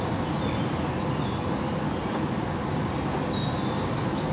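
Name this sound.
birds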